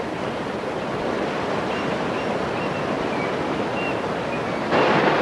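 Steady rush of fast-flowing water, stepping up louder a little over four and a half seconds in, with a few faint short high chirps over it.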